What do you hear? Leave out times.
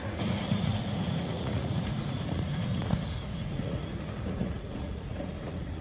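HO-scale model trains running on a layout: the steady whirr of small electric motors and wheels rolling on the track.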